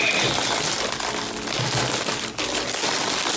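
Packaging crinkling and rustling as statue parts are unwrapped by hand, with small clicks and crackles.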